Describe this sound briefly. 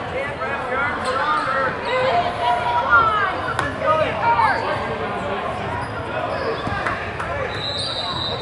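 Spectators' voices and calls filling a large gymnasium, with a basketball bouncing on the hardwood court and a few sharp knocks.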